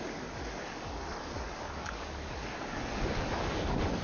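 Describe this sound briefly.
Small ocean waves washing in and breaking against the shoreline, with wind buffeting the microphone as a low rumble.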